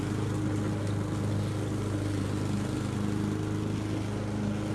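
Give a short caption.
Honda walk-behind lawn mower's single-cylinder four-stroke engine running steadily as the mower cuts through a thick layer of fallen leaves on grass.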